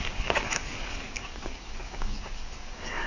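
A brief laugh trailing off, then faint rustles and light taps of paper and craft pieces being handled on a cutting mat, with a breath just before talking resumes.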